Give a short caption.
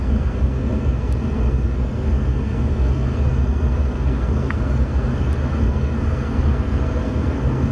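Loud, steady low-pitched noise inside a jet aircraft's cabin in flight, from its engines and airflow.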